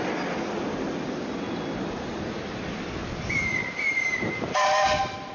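A 1922 Vulcan 2-4-0 tank steam locomotive gives one short whistle blast about five seconds in, over a steady rushing noise. A thin high tone sounds briefly just before it.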